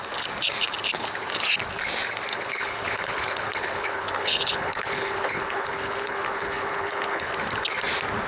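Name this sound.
bicycle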